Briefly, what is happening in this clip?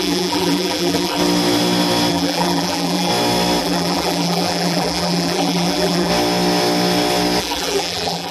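Supermarket refrigeration rack running: a loud, steady machine hum with a rhythmic throb, typical of the rack's compressors.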